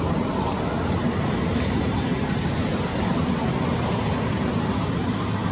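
Steady, even background rumble with no distinct calls standing out.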